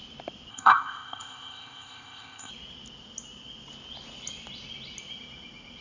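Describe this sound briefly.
Turkey call sounding hen yelps.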